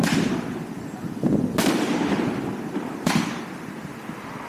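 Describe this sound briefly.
Aerial firework shells of 25–50 mm calibre bursting overhead one after another.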